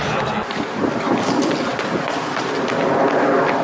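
A series of about eight sharp clicks or knocks at uneven spacing, starting about one and a half seconds in, over steady outdoor background noise.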